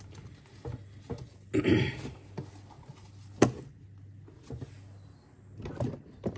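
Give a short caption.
Hands handling and unwrapping a damp cloth bundle in a wire colander in a steel sink: scattered rustles, sharp clicks and knocks.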